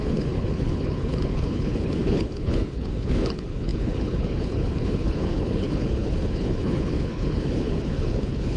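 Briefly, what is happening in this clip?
Wind rushing over the microphone of a camera mounted on a sport motorcycle's fairing at road speed, a dense low rumble with the bike's engine humming faintly underneath. The sound dips briefly a few times.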